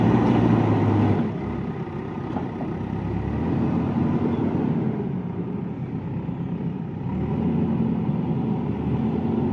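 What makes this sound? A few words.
backhoe loader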